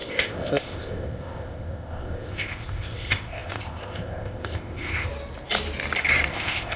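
Pages of a small paper user manual being turned and handled: faint rustling with scattered light crinkles and flicks, a little busier near the end.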